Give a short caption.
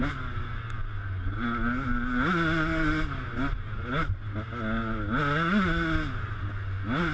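KTM 125 SX single-cylinder two-stroke dirt bike engine revving hard, its pitch climbing and dropping again and again as the rider accelerates, shifts and backs off through tight trail turns.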